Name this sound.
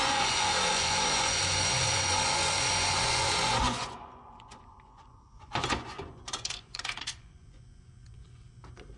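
cordless drill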